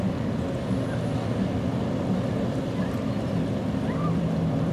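Ship and tug diesel engines droning low and steady across the water.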